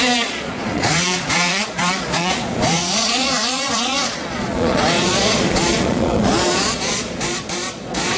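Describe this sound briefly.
Several 1/5-scale RC off-road racing cars' small two-stroke petrol engines revving up and down, overlapping, their pitch rising and falling over and over as they race around the track.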